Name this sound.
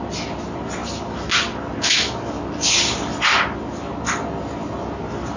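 paper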